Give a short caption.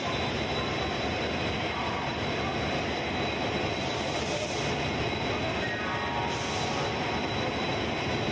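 WDP4D diesel locomotive's engine running steadily close by, a loud even rumble, with a few brief hisses over it.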